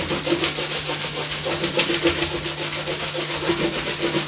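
Dried masking fluid being rubbed off watercolour paper: a dry rubbing sound in quick, even strokes, several a second. A steady low hum sits underneath.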